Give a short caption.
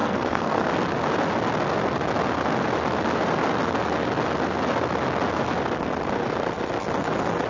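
Two-stroke Husqvarna chainsaw engine, converted to power a giant-scale radio-control airplane, being started.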